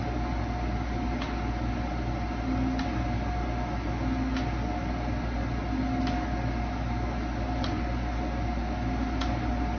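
Rostock Max v4 delta 3D printer probing its bed: the stepper motors whir briefly with a faint tick about every second and a half, over a steady hum from the running printer.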